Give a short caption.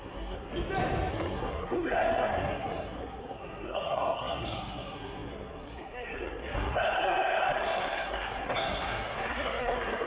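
Handball match play in a large, echoing sports hall: the ball bouncing on the wooden floor, sharp footstep and shoe noises, and players' and spectators' shouts coming in bursts.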